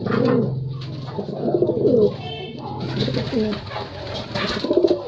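Domestic pigeons cooing, several low rolling coos in turn. From about halfway a pigeon pecks grain from a metal tin in quick light taps.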